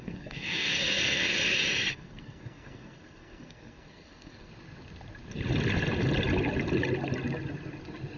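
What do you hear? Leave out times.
Scuba regulator breathing underwater.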